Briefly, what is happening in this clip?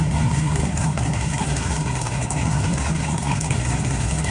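A drag-racing pickup truck's engine idling with a steady low rumble at the starting line.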